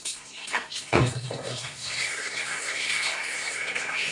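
Egg frying in hot oil in a pan on a gas burner, sizzling, the sizzle swelling into a steady hiss from about halfway. A single knock about a second in.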